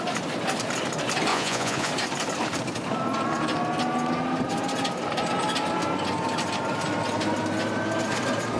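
Small open-sided passenger vehicle driving over a rough dirt road: steady road and wind noise with constant rattling and bumping of the body. From about three seconds in, a whine from its drive rises slowly in pitch as it picks up speed.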